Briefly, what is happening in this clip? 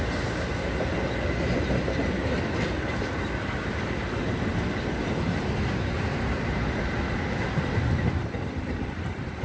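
Metra bilevel commuter coaches rolling past on the rails as an outbound train pulls out of the station: a steady rumble of wheels on track.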